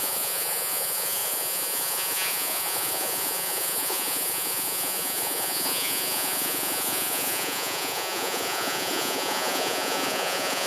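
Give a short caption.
Steady outdoor background hiss.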